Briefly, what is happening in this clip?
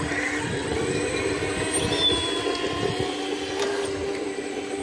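Hydraulic pump of a Hidromek H4 500 Metalhobi RC model excavator running steadily with a hum and a whine that shifts in pitch as the arm and bucket work.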